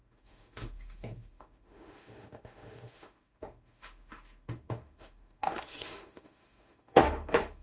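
A cardboard trading-card hobby box being handled and opened: scattered soft taps, rustling and a brief sliding scrape, then two sharp knocks near the end, the loudest sounds.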